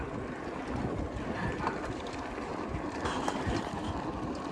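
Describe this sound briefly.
Bicycle rolling along an asphalt street: a steady tyre-and-wind rumble with a few faint clicks, the wind buffeting a chest-mounted microphone.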